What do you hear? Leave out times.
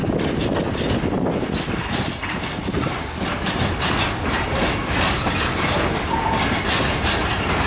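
Freight train's covered hopper wagons rolling past, their wheels clattering over the rail joints and points in a steady run of clacks.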